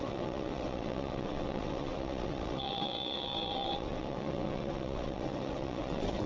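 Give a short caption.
A Yurikamome rubber-tyred automated train running, heard from inside the car: a steady running noise with an even hum.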